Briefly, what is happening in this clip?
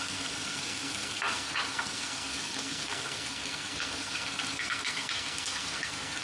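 Chicken pieces frying in oil in an aluminium pot, a steady sizzle.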